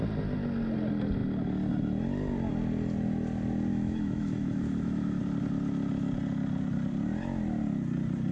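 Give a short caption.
Yamaha RX100's single-cylinder two-stroke engine running under way.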